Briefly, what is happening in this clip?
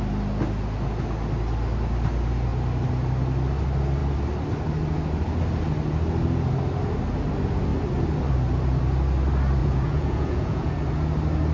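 Interior drone of a moving Alexander Dennis Enviro500 Euro 5 double-decker diesel bus heard from the lower deck: steady low engine hum and road noise, its pitch shifting up and down a few times as the bus changes speed.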